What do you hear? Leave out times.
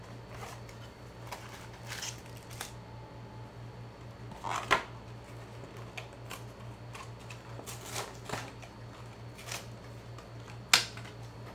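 A cardboard Panini Select blaster box being opened and its stack of foil-wrapped trading card packs pulled out and set down: scattered rustles, crinkles and sharp clicks.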